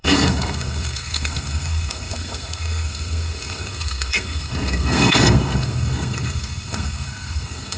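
A metal fork prodding potato slices in a glass baking dish on an oven rack: light scraping, with a sharp clink a little over four seconds in and a louder clink about a second later. A steady low hum runs underneath.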